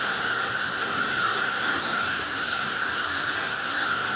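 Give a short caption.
Steady wind rush on the microphone of a sport motorcycle riding at highway speed, with no distinct engine note standing out.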